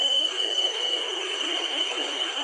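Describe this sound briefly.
Bangkok BTS Skytrain electric train pulling through the platform.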